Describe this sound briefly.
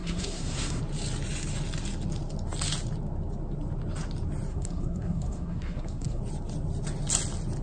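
Hands crushing a dry, crumbly chalk block into powder: continuous crunching and crumbling with many small crackles.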